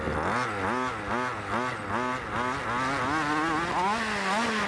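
HPI Baja large-scale RC buggy's two-stroke petrol engine, heard up close from the front shock tower, revving up and down about twice a second as the throttle is worked while it drives over dirt.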